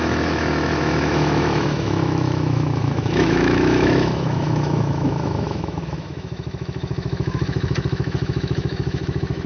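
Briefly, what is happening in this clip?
Quad bike engine running under way, its pitch rising and falling as the throttle is opened and eased.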